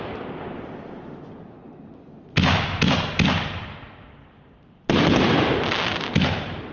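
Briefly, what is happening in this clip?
Consumer canister shell fireworks firing and bursting: about a dozen sharp bangs, each trailing off in a long echo, some coming in quick pairs and triples.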